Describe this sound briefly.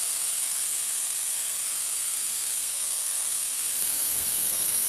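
Corded electric grinder running steadily with a loud hiss as it abrades a surface.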